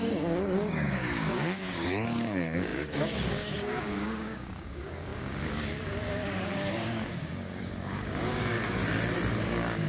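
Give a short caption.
Motocross dirt bike engines revving hard, their pitch rising and falling over and over as the bikes accelerate and back off around the track, with more than one engine heard at once at times.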